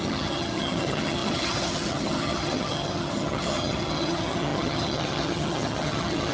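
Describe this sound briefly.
Florida East Coast freight train's double-stack container cars and autorack cars rolling past at a grade crossing: a steady rumble of steel wheels with repeated clicks over the rail joints, and a steady tone held above it.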